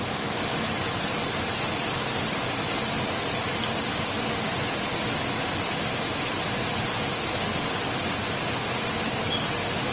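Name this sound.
hiss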